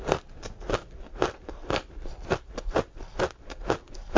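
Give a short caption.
Close-miked crunching of soft ice dusted with matcha powder, bitten and chewed in big mouthfuls.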